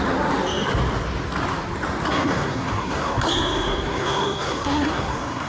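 Table tennis multiball drill: celluloid-type ping-pong balls fed one after another, clicking off the bats and bouncing on the table in a quick, irregular run of light hits with short high pings.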